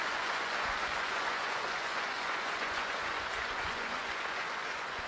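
Audience applauding, a steady wash of clapping that eases slightly near the end.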